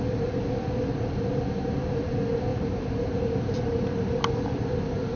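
Steady mechanical room hum with a constant mid-pitched tone, and a couple of faint clicks a little past the middle.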